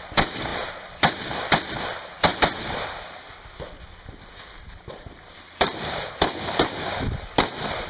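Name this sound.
rifle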